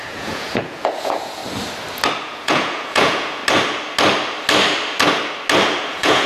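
Small hammer striking the end of a steel expanding mandrel: a few light taps, then steady blows about two a second, each with a short ring. The blows drive the mandrel through its split sleeve so that it expands and grips a bronze bushing by friction.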